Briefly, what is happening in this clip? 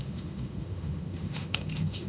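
Cat eating dry kibble from a plastic tub: a run of short crisp crunches and clicks as it chews.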